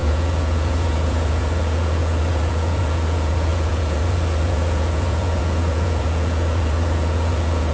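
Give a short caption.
An engine running at a constant speed, giving a steady low hum that does not change.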